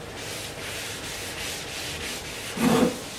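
A cloth rubbing boiled linseed oil into a wooden shovel handle, in repeated strokes along the wood. A brief, louder low sound comes about two and a half seconds in.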